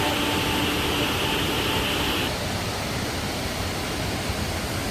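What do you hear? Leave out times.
Steady rushing roar of a large cascade waterfall pouring over a limestone ledge.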